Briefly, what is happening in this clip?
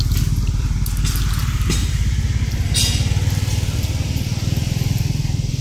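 Steady low rumble of a small engine running at idle, with a few faint short clicks over it.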